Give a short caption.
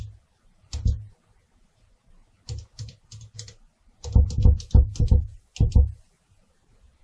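Mute buttons on a Behringer Eurorack mixer pressed one after another, each giving a sharp click with a soft thump, as the switches are checked after repair. Single presses come first.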